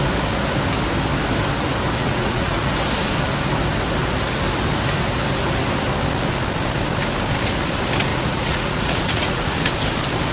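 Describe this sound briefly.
Gas-fired chargrill running under chicken pieces: a steady hiss of burners and cooking.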